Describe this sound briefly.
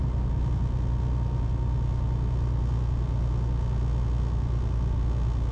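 Kenworth semi truck driving, its engine and road noise making a steady low drone with a faint whine above it.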